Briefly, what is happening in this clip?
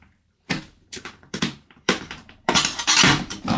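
Handling noise as a cardboard trading-card box is opened and a metal card tin is taken out and set down: rustling and scraping with many scattered clicks and knocks.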